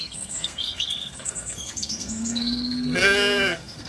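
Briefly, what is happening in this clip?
Zwartbles sheep bleating: about five loud, wavering bleats spread through the stretch, with lower, deeper calls in between. Birds chirp faintly in the background.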